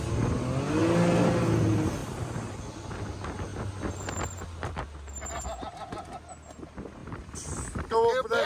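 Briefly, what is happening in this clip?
Can-Am Maverick 1000 side-by-side driven hard across soft sand dunes, its engine pitch rising and falling as the throttle is worked.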